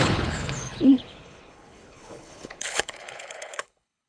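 Small motorcycle running and fading away over the first second and a half, with a short loud low tone about a second in. After a quiet stretch comes a quick run of sharp clicks from an old desk telephone being handled, and the sound cuts off abruptly just before the end.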